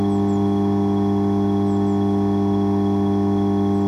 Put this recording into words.
recorded between a big transformer and a few mobile containers attached to the university building. you can hear the transformer on the left side and a hissing sound coming from the containers on the right side (roland r-07)